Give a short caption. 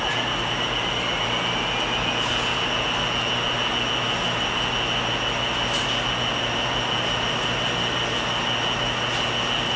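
Laundromat ambience: a steady mechanical din of machines running, with a constant high whine and a low hum, and a few faint clicks.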